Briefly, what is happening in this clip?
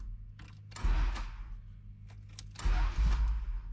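Keys jingling at the ignition of an Acura Integra.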